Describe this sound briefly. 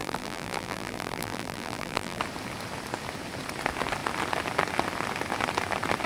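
Steady rain falling on shrubs and leaves, with sharp drops landing among the steady hiss.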